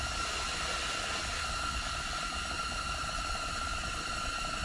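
Propane tank-top heater burning with a steady hiss inside a small insulated ice shelter, a faint steady high whine running through it.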